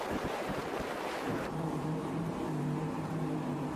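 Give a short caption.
An engine running steadily under heavy wind noise on the microphone.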